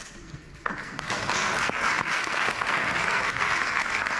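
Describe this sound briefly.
An audience applauding: a short quiet moment.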